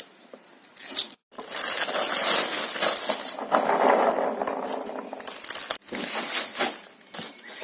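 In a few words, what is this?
pea pods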